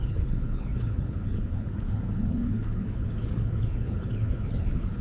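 Small birds chirping faintly in short scattered calls over a steady low outdoor rumble, with a few soft footsteps on the brick path.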